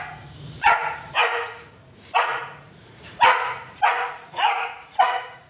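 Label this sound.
dog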